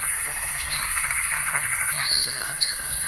Newington Armory, Sydney, NSW, Australien - Frogs
Frogs in the evening in a small area of wetland at the entrance of the Newingtomn Armory